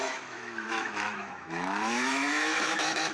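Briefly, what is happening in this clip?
Rally car engine revving hard as the car takes a roundabout, the revs rising and falling several times with throttle lifts and gear changes.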